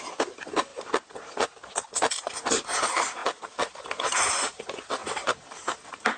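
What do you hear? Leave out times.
Close-miked eating of ramen.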